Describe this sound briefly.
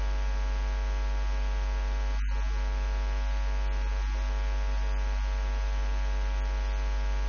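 Steady electrical mains hum: a low buzz with a stack of evenly spaced higher tones, unchanging.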